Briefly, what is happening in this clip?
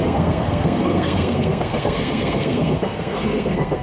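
NS ICM "Koploper" electric intercity train passing at speed.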